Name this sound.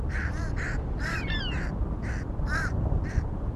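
gull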